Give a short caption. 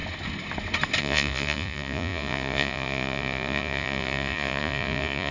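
Small family roller coaster car running along its steel track.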